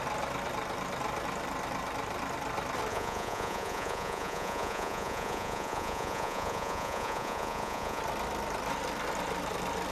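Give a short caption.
Yanmar 6CA-ET six-cylinder marine diesel idling steadily, heard up close in the engine compartment.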